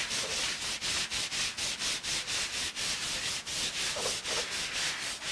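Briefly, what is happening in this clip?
Long-handled stiff scrub brushes scrubbing wet concrete pavers with quick back-and-forth strokes, a steady scratchy rasp, working a sprayed-on effervescent cleaner into the surface.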